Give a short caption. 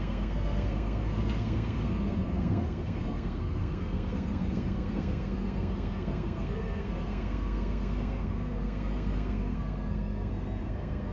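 Scania K230UB city bus heard from inside the passenger cabin while driving: its five-cylinder diesel engine running under the floor with a steady rumble of road and drivetrain noise, the engine note rising and falling as the bus speeds up and eases off.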